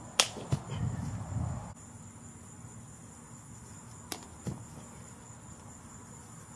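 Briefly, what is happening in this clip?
Steady high-pitched insect chorus.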